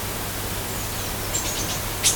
This recording was made using a Zoom H4N. The recorder was positioned on the jetty of the lake at Embercombe. Embercombe is one of the core rewilding sites in Devon Wildland, as well managing the land for nature it is a retreat centre. This recording is part of a series of recordings that will be taken across the landscape, Devon Wildland, to highlight the soundscape that wildlife experience and highlight any potential soundscape barriers that may effect connectivity for wildlife.